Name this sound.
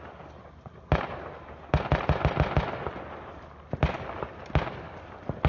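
gunshot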